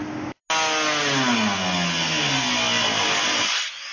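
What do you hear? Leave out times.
Angle grinder with a cut-off disc cutting through sheet metal, throwing sparks.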